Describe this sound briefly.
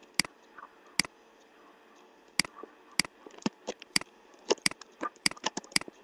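Computer mouse buttons clicking.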